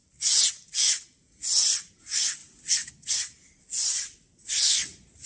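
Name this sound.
grooming tool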